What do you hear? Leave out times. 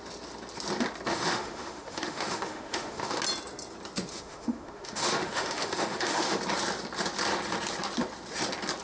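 Plastic gallon zip-top bag of breadcrumbs crinkling and rustling while breaded pork chops are lifted out with tongs, with light clicks of the tongs against the plate. The handling comes in bursts.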